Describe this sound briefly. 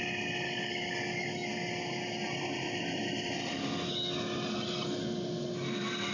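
Bandsaw with a 1/4-inch 6 TPI blade cutting a thick, gnarly wood slab into a seat blank. Over the steady hum of the saw, the blade makes a continuous rasping cut.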